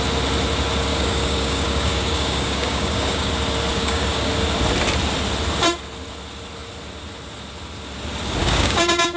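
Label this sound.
bus horn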